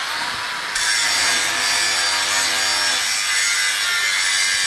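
Milwaukee M18 Fuel cordless brushless angle grinder spinning up with a quickly rising whine, then grinding a steel pipe from about a second in: a loud, steady grinding noise of the abrasive disc on the steel.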